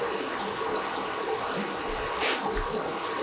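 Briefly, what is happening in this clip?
Paneer cutlets shallow-frying in hot oil in a pan: a steady sizzle with small crackles and pops.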